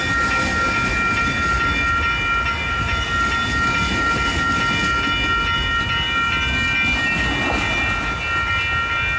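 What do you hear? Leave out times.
Amtrak Superliner bilevel passenger cars rolling past on the rails: a steady low rumble, with a thin high ringing tone held throughout.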